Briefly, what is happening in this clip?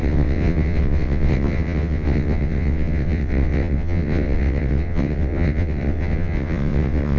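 Westfield open-cockpit sports car's engine running steadily at circuit speed, heard from inside the cockpit with wind and road noise rushing past.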